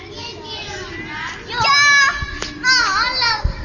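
Young girls' high-pitched squeals during a badminton game: a loud one about halfway through and another about a second later. Between them comes a single sharp tap of a racket striking the shuttlecock.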